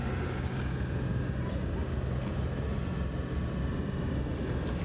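Boat engine running steadily with a deep hum, loud and unchanging.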